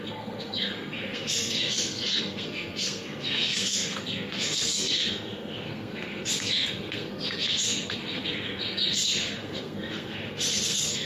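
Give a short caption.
Small birds chirping again and again in short, irregular calls.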